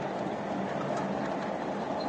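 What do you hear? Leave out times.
Ride-on miniature train running steadily along its track, heard from on board: a continuous noise of the wheels on the rails, with a few faint clicks.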